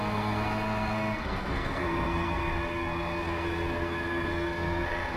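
Simson moped's two-stroke engine running under way at steady revs, with a gear change about one and a half seconds in, after which it settles back into a steady note.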